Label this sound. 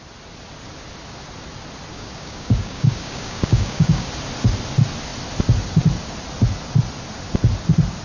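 thumps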